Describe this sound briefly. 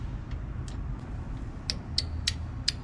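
Small hammer tapping a pin into the gear on a Hale fire pump's bearing assembly: a few light taps.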